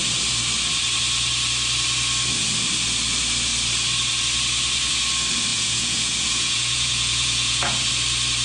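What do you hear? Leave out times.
Bandsaw running with a steady motor hum, its blade cutting through a block of cocobolo heartwood with a hissing sawing noise.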